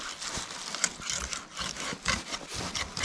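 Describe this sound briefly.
Knife filleting a whitefish along its backbone: an irregular run of small clicks and crunches as the blade works through the bones, with soft scraping between them.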